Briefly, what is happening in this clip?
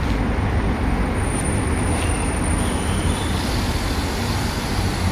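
Steady rumble of road traffic, with a faint steady high-pitched whine above it.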